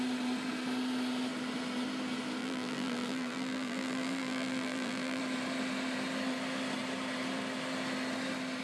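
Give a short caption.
Countertop blender running at a steady speed, its motor holding one pitch under the churning of peeled oranges being puréed into a thick juice.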